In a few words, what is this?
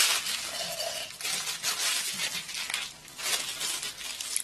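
paper towel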